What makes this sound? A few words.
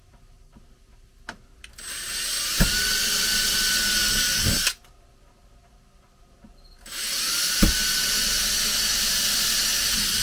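drill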